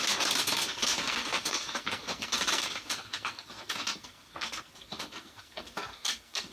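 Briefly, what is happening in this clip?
Rain pattering on a greenhouse.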